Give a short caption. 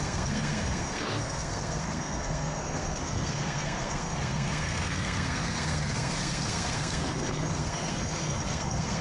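Pickup truck's engine running as it drives slowly away along a dirt woods track.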